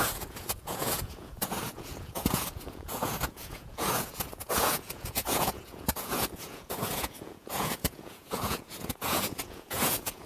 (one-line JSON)
{"title": "Hures-la-Parade, France - Snowdrifts", "date": "2015-03-01 07:00:00", "description": "Walking in enormous snowdrift, in a holowed path. Winter is far to be finished, in this rough area.", "latitude": "44.26", "longitude": "3.40", "altitude": "1047", "timezone": "Europe/Paris"}